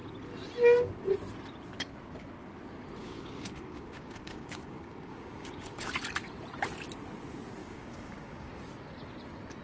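A caught fish being handled into a mesh keep net at the water's edge: scattered clicks, then a splashy rustle of net and water from about six to seven seconds in. A brief, loud, high-pitched squeak comes about a second in. Steady wind-and-water noise lies underneath.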